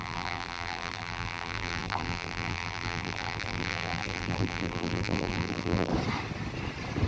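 Freight train of open-top gondola wagons rolling past: a steady rumble of steel wheels on the rails, with a few sharp clicks from the wheels and running gear.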